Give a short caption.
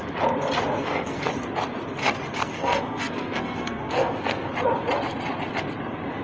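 Construction-site machinery engine running steadily during a concrete slab pour.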